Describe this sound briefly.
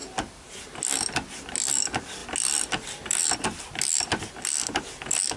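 Hand ratchet clicking as it is swung back and forth on a socket, tightening a motorcycle fork fitting.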